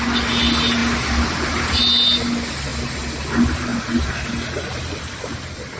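Loaded goods truck driving away on a wet road: a steady engine hum and tyre hiss that fade as it recedes, with two short high squeals about a half and one and a half seconds in.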